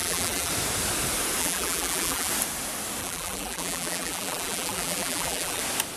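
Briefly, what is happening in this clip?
Iadolina waterfall on the Iad valley stream, pouring over rock steps into deep pools: a steady rushing of falling water. Its loudness and tone change abruptly several times.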